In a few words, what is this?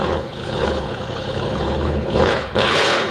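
truck engine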